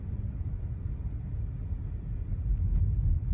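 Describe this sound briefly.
Low, steady rumble of a car driving, heard from inside the cabin.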